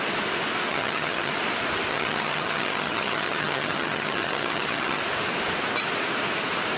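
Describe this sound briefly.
Steady, even rush of flowing water from a rocky stream and small waterfall.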